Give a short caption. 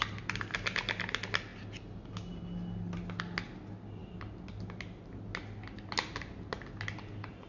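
Kinder Joy egg being opened by hand: irregular sharp plastic clicks and crinkling as the egg is turned, its two-part plastic shell pulled apart and the peel-off seal on the treat half torn back.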